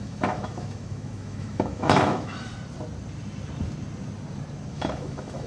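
Handling noise from a refrigerator thermostat and its wire leads being worked by hand on a bench: four short clinks and knocks of small metal parts, the loudest a little over one and a half seconds in.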